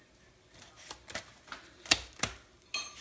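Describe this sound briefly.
Scattered light clicks and knocks, about a dozen at irregular intervals, from kitchen handling while corn tortillas are lifted, turned and stacked by hand on an electric griddle.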